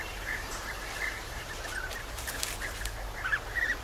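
European bee-eaters calling: faint, short calls repeated two or three times a second.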